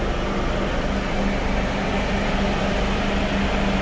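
Hyundai Porter box truck idling steadily: an even hum with a broad hiss over it, heard in and around the open cab.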